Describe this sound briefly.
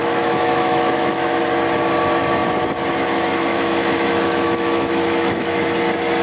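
GOMAD FDM spindle moulder's motor and spindle running free with a steady hum and whine.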